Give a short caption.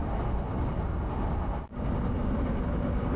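Electric train running at speed, heard from inside the carriage: a steady rumble of wheels on the rails with a whine that comes and goes. The sound is broken by several abrupt cuts.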